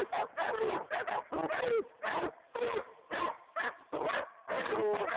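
Coonhounds barking fast and without let-up, two or three barks a second, each bark dropping slightly in pitch.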